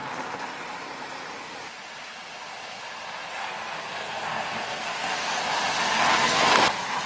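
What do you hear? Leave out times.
Opel Mokka X compact SUV driving by on a gravel track.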